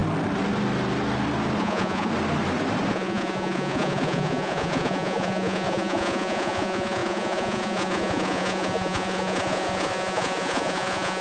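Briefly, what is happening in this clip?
Supercharged engine of a super modified 2WD pulling truck running loud and steady at high revs under load as it drags the weight sled.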